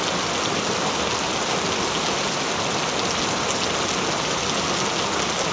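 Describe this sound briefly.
Gentle rain falling steadily: an even hiss of rain with scattered sharper drop ticks.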